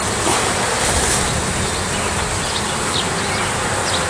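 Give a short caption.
Honeybees from an opened package buzzing as they fly about, a steady hum with no strong single events.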